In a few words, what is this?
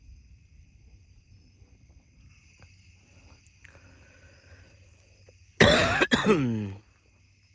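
footsteps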